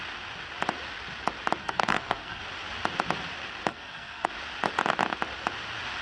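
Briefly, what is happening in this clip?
Fireworks display.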